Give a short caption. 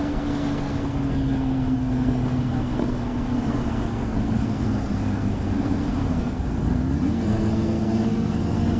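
Kawasaki Z800's inline-four engine running at steady riding revs, heard from the rider's seat over road and wind noise.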